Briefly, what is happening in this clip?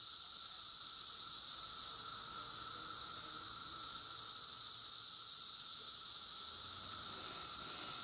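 Dense chorus of Brood II periodical cicadas singing together: a loud, unbroken high-pitched drone with a steady lower tone beneath it, neither dropping out.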